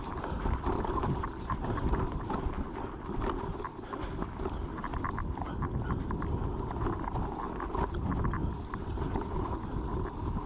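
Mountain bike rattling and clattering over rough, rocky trail at speed, with a constant run of sharp knocks, low rumble and wind buffeting the microphone.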